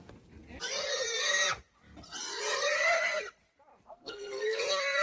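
Young pig squealing while held on a rope: three long, loud squeals with a wavering pitch, the first about half a second in, each lasting a second or more with short breaks between.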